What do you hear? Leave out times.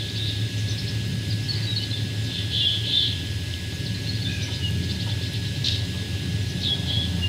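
Small birds chirping in short, high-pitched bursts on and off, over a steady low hum.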